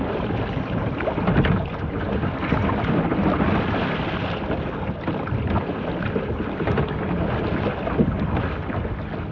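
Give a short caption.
Water splashing from paddle strokes and rushing along the hull of a Viking Crayfish 440 kayak under way in choppy sea, with wind buffeting the microphone.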